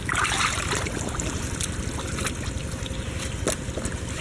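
Shallow muddy water splashing and trickling as hands and a scoop net work through it, over a steady low hum. Two sharp clicks, about two and four seconds in.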